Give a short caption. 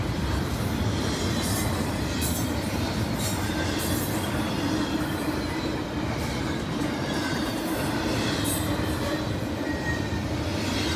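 Double-stack intermodal container train rolling past at speed: a steady heavy rumble of wheels on rail.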